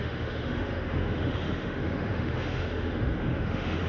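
Wind buffeting the microphone over a choppy sea, with waves washing and a steady low rumble.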